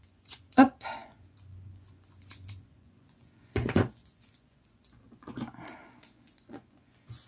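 Small craft scissors snipping a small strip with a few short, quiet clicks, then a sharp knock about three and a half seconds in, followed by soft rustling and light clicks of the strip being handled.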